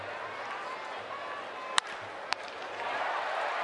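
Stadium crowd murmur, broken about halfway through by the sharp crack of a wooden bat hitting a pitched baseball, with a second, smaller knock about half a second later as the comebacker reaches the pitcher. The crowd noise swells afterwards.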